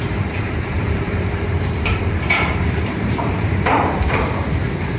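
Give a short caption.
Metal parts of a satellite dish's feed-arm and LNB-plate assembly handled and fitted, giving a few sharp clinks, over a steady low rumble.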